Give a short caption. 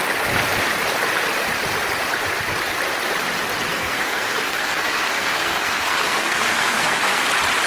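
Canyon stream running steadily over rock: a constant rush of flowing water that swells slightly a couple of times.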